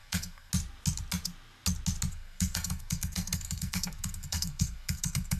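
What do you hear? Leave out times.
Typing on a computer keyboard.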